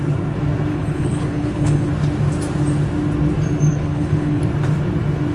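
Steady low hum of a Schindler 7000 high-rise elevator car, with a few faint clicks. A short rush of noise comes in near the end.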